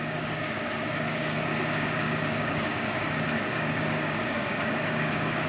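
An engine idling steadily, with a low hum that swells and fades every second or so.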